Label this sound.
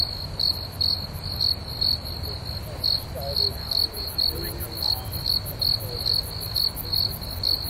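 cricket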